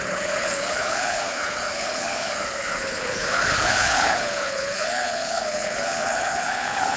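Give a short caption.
Impulse RC Alien 6 FPV racing quadcopter's brushless motors and propellers whining in flight, the pitch rising and falling as the throttle changes, with air rushing past the onboard microphone.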